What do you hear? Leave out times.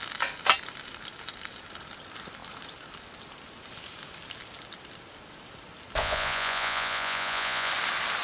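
Food sizzling in hot oil in a small cast-iron skillet over a wood-burning camp stove.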